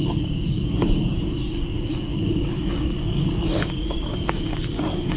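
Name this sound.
brush cutter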